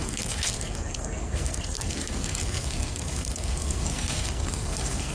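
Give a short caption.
Nine-banded armadillo rooting through dry leaf litter and grass: irregular rustling and crackling of leaves.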